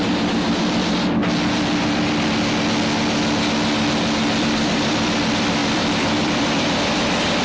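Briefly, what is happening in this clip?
BS-1000 copper cable granulator line running: electric motors, crusher and conveyors give a loud, steady mechanical roar with a constant low hum.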